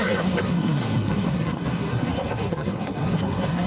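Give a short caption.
Small narrow-gauge tourist train running along its rails, a steady low rumble heard from inside the front car.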